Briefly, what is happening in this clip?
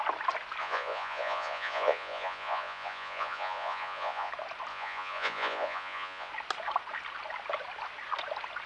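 Tap water running and splashing into a ceramic washbasin as hands are rinsed and rubbed under the stream, with a few sharp knocks.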